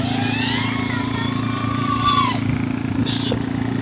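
FPV racing quadcopter's motors whining, the pitch climbing for about two seconds and then dropping away sharply as it flies past. A steady low hum runs underneath.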